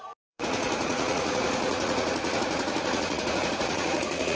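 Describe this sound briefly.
Small wooden river boat's engine running steadily at speed, a loud, rapid, even firing beat.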